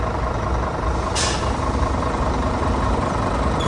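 Scania P 320 truck's nine-litre five-cylinder diesel idling steadily, with one short hiss of compressed air about one and a half seconds in as the pneumatic suspension adjusts after its control is pressed.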